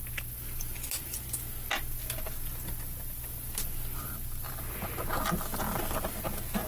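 Small plastic clicks and taps from handling a mini ink cube and a stamping platform, three sharp ones standing out, then soft rubbing as hands press down on the closed platform lid.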